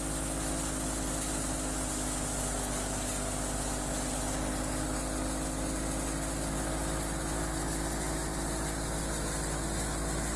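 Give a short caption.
Fiat 640 tractor's diesel engine running steadily.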